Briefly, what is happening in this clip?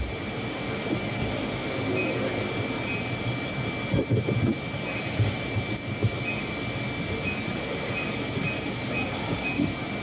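A steady machine-like whirring drone with a thin, constant high tone in it. Over it come a few scattered knocks of a cleaver cutting milkfish on a cutting board.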